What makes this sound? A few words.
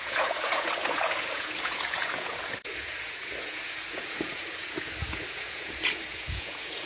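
water splashing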